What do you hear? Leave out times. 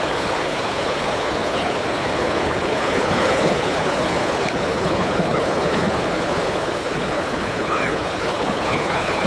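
Distant surf breaking on a sandy beach, mixed with wind: a steady wash of noise.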